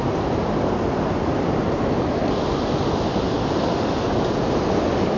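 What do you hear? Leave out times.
Surf breaking on the beach, a steady rushing wash with wind buffeting the microphone.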